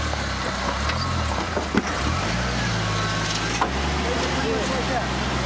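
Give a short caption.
A rock-crawling Jeep's engine running at low revs under load, its pitch rising and falling several times as the throttle is worked over the boulders.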